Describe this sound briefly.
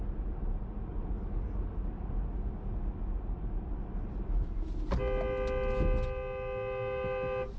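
Steady low road and engine rumble of a car driving.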